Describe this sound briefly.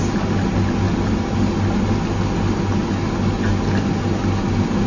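Steady hum of a kitchen appliance's motor over a pot of soup at a rolling boil, with a metal ladle clinking against the stainless steel pot a few times.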